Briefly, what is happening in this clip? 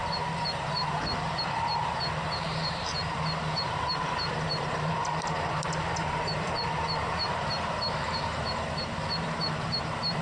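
Kawasaki/Mitsubishi SH-60K helicopter running on the ground.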